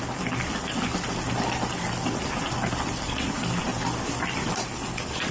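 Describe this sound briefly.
Pan of saluyot and alugbati vegetable soup boiling, with steady bubbling and many small pops, and a ladle stirring in the broth.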